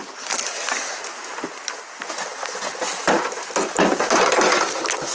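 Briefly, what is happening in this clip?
Handling noise of a phone being carried about: rustling and scraping against clothing and the microphone.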